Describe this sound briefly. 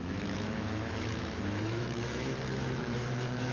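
Engines of several junk cars racing on a dirt track, overlapping as they rev up and ease off again and again.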